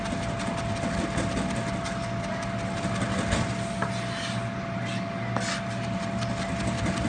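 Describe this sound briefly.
Chef's knife fine-chopping jalapeño on a plastic cutting board: a fast, steady run of knife taps against the board, over a steady low hum.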